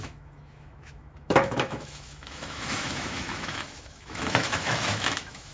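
A heavy Einhell tool trolley, wrapped in plastic film on a wooden shipping frame, being turned around on a concrete floor: a sharp knock about one and a half seconds in, then scraping with crinkling film, and a louder bout of scraping near the end.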